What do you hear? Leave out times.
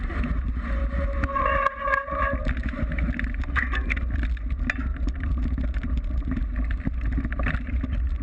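Wind buffeting the microphone and the rattle and knocking of a mountain bike and its mounted camera on a fast descent over a rough dirt trail.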